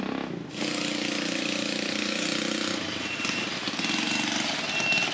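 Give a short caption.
Small motorcycle engines of motorbike cargo tricycles running close by in traffic.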